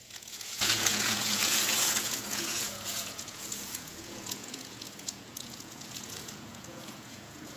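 Plastic wrapping crinkling and leaves rustling as a plastic-wrapped kumquat seedling is handled. The noise rises sharply about half a second in, is loudest for the next two seconds, then goes on more softly with small clicks.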